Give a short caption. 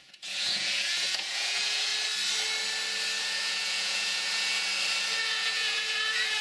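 Silverline rotary tool on its flex-shaft drive, running and boring a pilot hole through the plywood cupboard panel.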